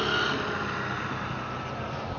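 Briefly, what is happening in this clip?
Steady low hum of an engine or motor running, even in level.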